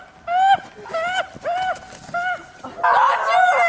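Repeated honking calls, about two a second, each briefly rising and falling in pitch, thickening into an overlapping jumble of calls in the last second.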